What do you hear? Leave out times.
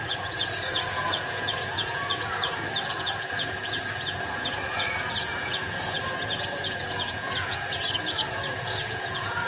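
A flock of bantam and silkie chicks peeping.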